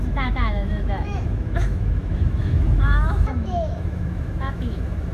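Low engine and road rumble inside a city bus, with a toddler's high babbling voice over it. The rumble eases about two-thirds of the way through, leaving a steady low hum.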